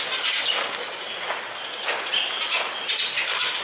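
Small birds chirping in quick bursts of high notes, with a short held whistle about two seconds in.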